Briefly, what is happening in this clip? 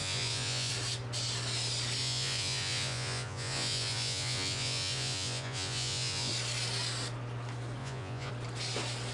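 Aerosol spray-paint can hissing in long passes over a car hood, cut by short pauses between passes, over the steady low hum of an air mover.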